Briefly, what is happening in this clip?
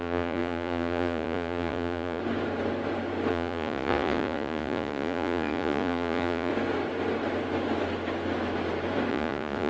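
Caterpillar 318C excavator's diesel engine and hydraulics running steadily under work, heard from inside the cab, with a few short knocks from the working equipment.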